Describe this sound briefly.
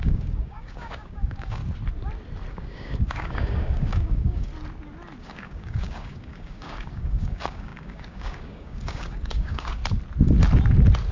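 Footsteps crunching over dry, stony ground while walking, with repeated gusts of wind buffeting the microphone.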